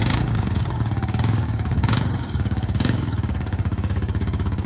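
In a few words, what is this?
ATV engine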